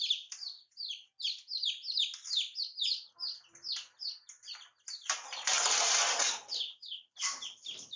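Baby chicks peeping steadily, short falling high-pitched peeps about three a second. Just past the middle a loud rustling scrape lasts about a second and a half, with shorter scuffles near the end.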